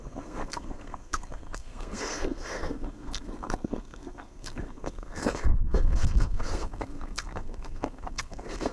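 Close eating sounds: a mouthful of rice and fish pickle chewed with wet clicks and crunches, and fingers mixing rice on a plate. About five and a half seconds in comes a loud, low rumble lasting about a second.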